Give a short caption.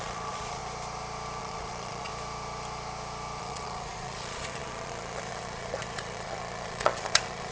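Steady drone of a generator engine running.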